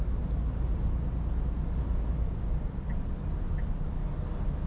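Steady low engine and road rumble of a Scania S450 truck cruising, heard from inside the cab, with a few faint ticks in the second half.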